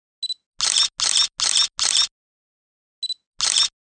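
Camera focus-confirm beep followed by four shutter releases in quick succession, about two and a half a second, then another beep and a single shutter release near the end.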